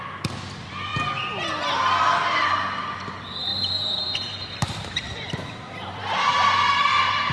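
Volleyball rally: a few sharp slaps of the ball being hit, the loudest about four and a half seconds in, with players' voices calling out between the hits.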